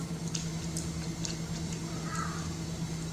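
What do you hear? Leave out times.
A baby macaque chewing food taken from a spoon: faint scattered clicks and smacks over a steady low hum.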